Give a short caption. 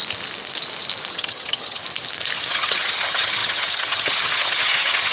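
Food frying in hot oil in a steel wok.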